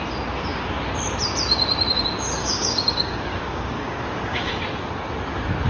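A songbird singing a few short, high, falling notes and a rapid trill, over a steady outdoor background hum. A couple of low thumps come near the end.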